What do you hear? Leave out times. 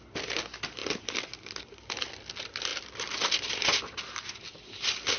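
Clear plastic sheets crinkling and rustling in irregular bursts as they are pulled out from between the pages and off the covers of a freshly glued hardcover book, with the book's pages and covers being handled.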